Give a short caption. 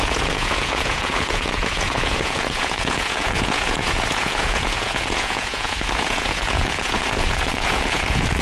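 Steady heavy rain falling on a wet lawn, puddles and pavement: a dense, even hiss made of countless small drop impacts.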